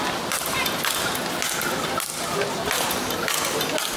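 Speedball rally: the ball on its cord, tethered to the central pole, is hit back and forth by solid round rackets, about seven sharp cracks a little over half a second apart.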